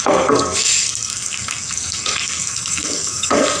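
Chopped garlic and ginger sizzling in hot desi ghee in a frying pan while a wooden spatula stirs and scrapes them; a few sharper scrapes stand out, near the start and about three seconds in.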